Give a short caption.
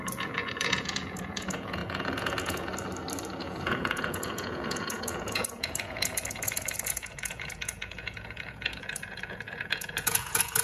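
A batch of marbles rolling down a wooden wave-shaped marble-run track: a continuous rolling rumble with many small clacks as they knock against the wood and each other.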